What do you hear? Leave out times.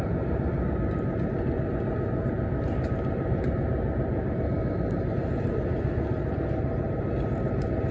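Steady low rumble of distant engines or machinery with a faint constant whine above it, unchanging throughout.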